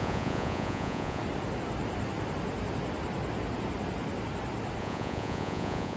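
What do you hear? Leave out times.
Steady rush of surf: small waves breaking and washing up on a sandy beach.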